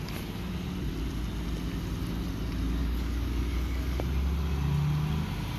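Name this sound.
vehicle engine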